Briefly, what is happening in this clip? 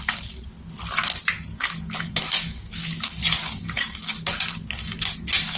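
Hands kneading soft bread dough in a bowl: irregular sticky squishing and tearing, with scattered sharp clicks.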